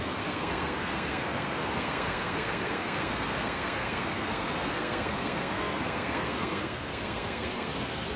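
Steady rush of a fast mountain river over rocks.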